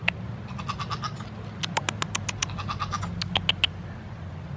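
A bird chattering in quick runs of short, harsh clicking calls, over a steady low hum.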